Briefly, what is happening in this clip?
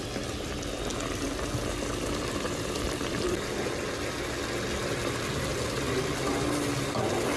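Thick pumpkin jam bubbling in an aluminium pot while a wooden spoon stirs and scrapes through it.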